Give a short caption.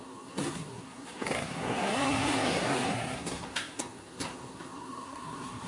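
Automatic fly ash brick making machine cycling.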